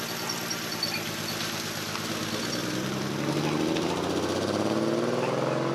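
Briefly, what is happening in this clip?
2007 BMW 328i's inline-six pulling away and accelerating hard.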